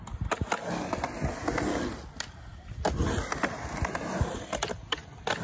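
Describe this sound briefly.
Skateboard rolling and carving through a concrete bowl, the urethane wheels making a steady rolling noise, with a series of sharp clacks and knocks from the board against the concrete.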